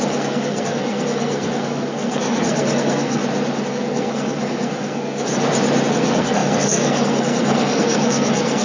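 Pencil scratching on paper in quick repeated shading strokes. It is faint and gets a little louder about halfway through, with one sharper tick about two-thirds of the way in.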